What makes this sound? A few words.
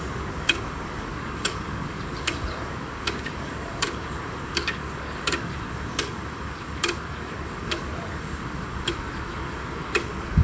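crossing bell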